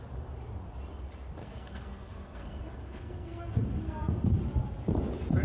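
Hoofbeats of a cantering horse on the sand footing of an indoor riding arena: dull thuds, faint at first and loud from about three and a half seconds in as the horse comes close.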